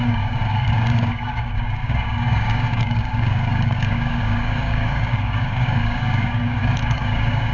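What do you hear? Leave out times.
Coleman CT200U mini bike's 196cc single-cylinder engine running while the bike is ridden.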